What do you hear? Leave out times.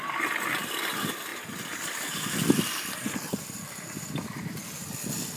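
Homemade robot lawn mower switched on.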